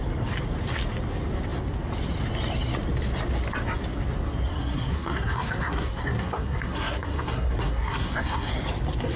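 Two dogs play-wrestling: faint panting with scattered light clicks and scuffs.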